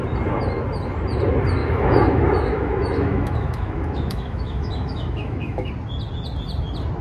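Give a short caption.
Small birds singing.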